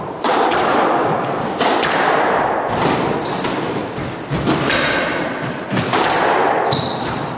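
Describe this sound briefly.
Squash ball smacking off rackets and the court walls in fast rallies, each hit echoing around the enclosed court, with short high squeaks from shoes on the hardwood floor.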